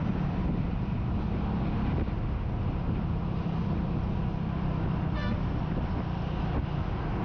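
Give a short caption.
Steady road traffic noise heard while travelling along a busy road: vehicle engine and tyre noise running continuously.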